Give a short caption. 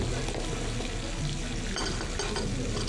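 Steady background hiss of a quiet restaurant room.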